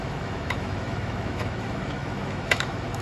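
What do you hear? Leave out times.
Scattered small clicks and taps of airsoft rifle parts being handled: a small flashlight on its rail mount and a plastic fitting.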